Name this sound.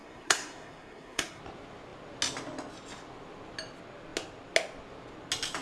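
dishes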